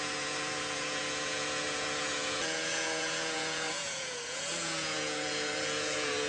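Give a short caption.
Angle grinder with a sanding disc running against the steel slide of a TT-30 pistol, sanding off its coating: a steady motor whine over a rasping hiss.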